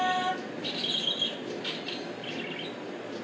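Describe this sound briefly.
Yellow-naped Amazon parrot singing: two long held notes.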